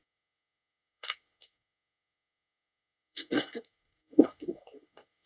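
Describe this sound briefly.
Glue dots being peeled off their paper-backed roll and pressed on by hand: a scatter of short crinkles and crackles of paper and plastic.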